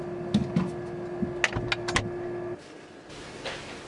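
Handling noise from a small plastic container: a few sharp clicks and knocks, the loudest in a quick cluster about halfway through. They sit over a steady hum that cuts off suddenly near the end.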